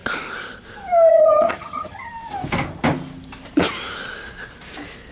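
A heavy studio subwoofer being hauled out from behind a desk: a few sharp knocks and bumps as it moves. About a second in comes a brief high whine that slides down in pitch.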